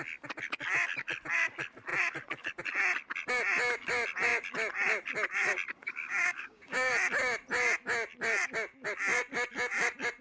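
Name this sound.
duck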